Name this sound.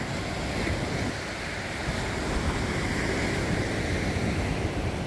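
ocean surf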